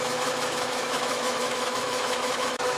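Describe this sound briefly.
Milling machine running.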